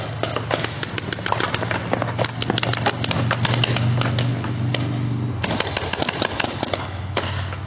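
Paintball markers firing: many sharp pops in quick, irregular succession, some in fast strings, over a steady low hum.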